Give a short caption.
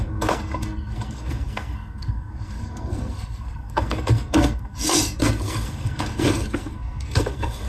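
Hands crumbling cornbread in a disposable aluminum foil pan.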